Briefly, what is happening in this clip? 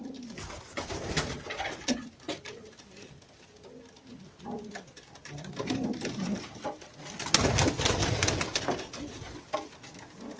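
Domestic white pigeons cooing in a small loft, with a few louder rustling bursts between the coos.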